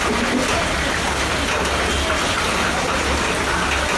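Steady light rain falling on puddles and wet foliage, with scattered individual drops.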